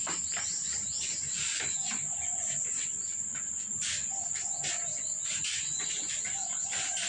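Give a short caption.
Steady, high-pitched trilling of insects.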